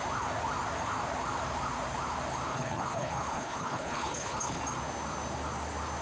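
Emergency-vehicle siren in a fast yelp, its tone rising and falling about three times a second, growing fainter toward the end.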